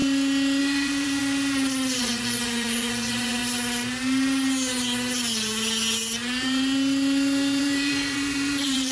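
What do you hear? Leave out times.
Dremel rotary tool on a flex shaft spinning a cutting wheel into a scope ring. Its high whine keeps sagging in pitch and recovering as the wheel bites and eases off.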